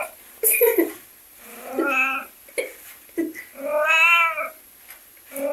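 Long-haired grey Persian cat giving four drawn-out, arching yowls about two seconds apart, with a few short sharp sounds about half a second in. It is a cat in a bad mood, warning off a kitten that is pestering it.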